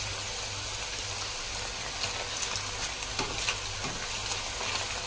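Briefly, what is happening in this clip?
Marinated chicken strips deep-frying in hot oil in a kadai: a steady sizzle with many small pops and crackles as a metal spider ladle stirs the pieces.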